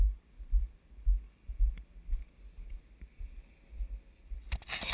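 Dull low thumps about twice a second, footsteps jolting a handheld camera's microphone as it is carried at a walk. From about four and a half seconds in, a loud burst of rustling and crackling as the microphone is handled or hit by wind.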